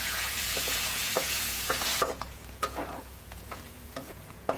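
Cubes of pork back fat sizzling and crackling in a pan as the water cooks off and the fat renders out, stirred with a wooden spatula. A dense hiss gives way abruptly, about two seconds in, to quieter, scattered pops and crackles.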